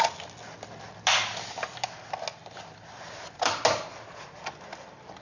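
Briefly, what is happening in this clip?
Plastic pry pick worked along the seam of an HP 22fw monitor's plastic back cover, with irregular clicking, creaking and scraping as the snap-fit clips are forced.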